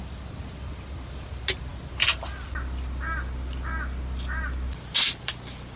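A crow cawing four times in a row, fairly faint, with several sharp clicks; the loudest click comes about four and a half seconds in.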